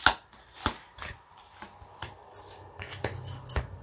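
Tarot cards being taken from the deck and laid down on a cloth-covered table: a run of irregular sharp taps and snaps of card stock, with a few light metallic clinks from wrist bangles near the end.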